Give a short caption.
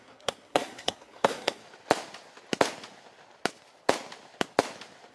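A 32-shot 0.6-inch firework cake firing shot after shot.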